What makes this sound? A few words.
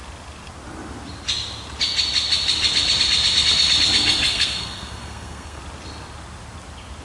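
bird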